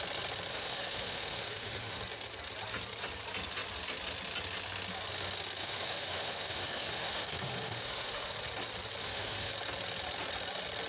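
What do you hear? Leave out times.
Black domestic sewing machine running fast and steadily, the needle stitching through dark cloth in a rapid, even rhythm.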